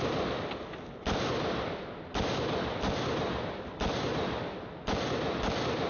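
Seven rifle shots from an AR-style rifle, fired at an uneven pace about a second apart, each followed by a long echo that dies away before the next shot.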